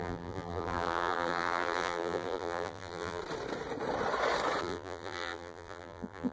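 Plastic saucer sled scraping over crusted snow, with two loud swells of scraping as it slides in and then spins out, before fading as the sled stops.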